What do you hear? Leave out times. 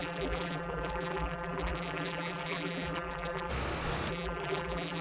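Small light metal clicks of a small wrench on tiny square-head bolts as they are tightened down on a model engine's cylinder head, over a steady low hum.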